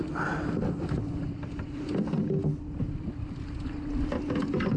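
A boat motor idling with a steady hum, with wind on the microphone. A plastic cooler lid is lifted off, handled and set back, giving a few hollow knocks and rattles about two seconds in and again near the end.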